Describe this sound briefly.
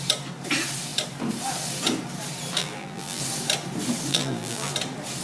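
Salted prawn frying on a steel teppanyaki griddle, pressed flat under a steel press: a steady sizzle with frequent irregular crackles and pops.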